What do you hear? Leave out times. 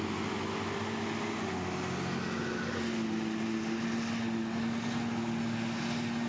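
New Holland FX60 self-propelled forage harvester running under load as it picks up and chops grass for silage, a steady heavy engine drone, with the tractor pulling the silage trailer running alongside.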